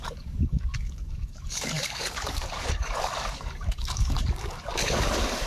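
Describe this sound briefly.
Water sloshing and splashing around a small fishing boat at sea, over a constant low rumble.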